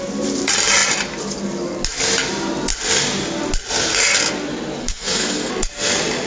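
Small hammer tapping a steel chasing punch into a metal plate to emboss a relief pattern. The taps are sharp metallic clicks in a steady rhythm, a little more than one a second.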